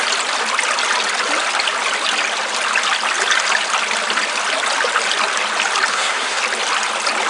Small river Krokslis ruuning into Rubikiai lake
Utenos apskritis, Lietuva, 1 May